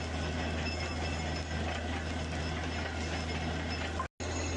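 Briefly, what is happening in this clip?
Borewell drilling rig running loud and steady: a deep drone under a continuous rushing noise, while mud slurry is driven up out of the bore around the drill pipe.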